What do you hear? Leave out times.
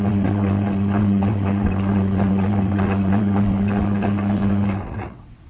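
Midea front-loading washing machine turning its drum in the wash cycle: a steady motor hum with wet laundry tumbling and clicking against the drum.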